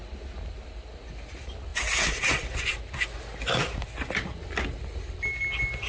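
Two small dogs wrestling on a bed: a run of short rustles and scuffs of paws and bodies on the bedding begins about two seconds in, the loudest a little before the middle. A brief thin high tone sounds near the end.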